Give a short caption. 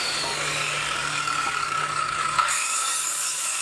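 DeWalt corded circular saw cutting pallet-wood 2x2 posts to shape pointed ends. It runs steadily.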